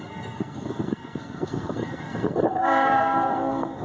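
Leslie air horn on CN 2187, a GE C40-8W locomotive leading a freight train, sounding one loud chord blast of several notes about three seconds in, held for about a second.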